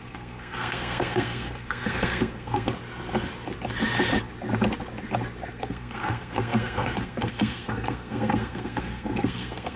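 Small screwdriver scraping and picking at the hub of a 3D-printed plastic impeller: faint, irregular scratching and clicking, with a few louder scrapes. The rotor has seized and partly welded itself in place after rubbing in its housing.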